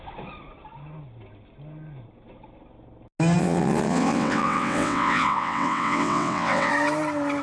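Car drifting in circles, its engine held at high revs and its tyres squealing. This starts abruptly about a third of the way in, after quieter street traffic noise.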